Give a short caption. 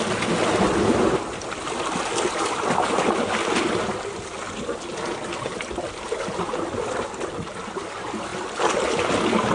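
Small sea waves lapping and washing against shoreline rocks.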